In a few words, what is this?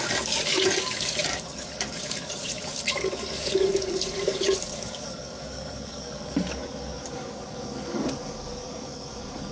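water pouring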